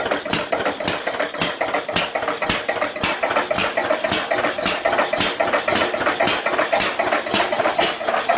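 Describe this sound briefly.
Clunky old engine idling, with a rapid, even clatter of knocks that holds steady throughout.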